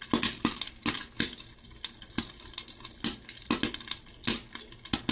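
Popcorn kernels popping in hot oil in a lidded pan on the stove: irregular sharp pops, a few each second, with the batch well along and the popped corn nearly filling the pan.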